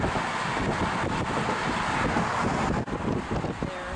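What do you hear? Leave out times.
Wind buffeting the microphone over steady road noise from a car driving at speed.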